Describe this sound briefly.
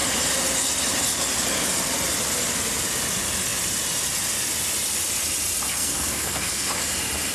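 Steam bus venting a steady, loud hiss of steam.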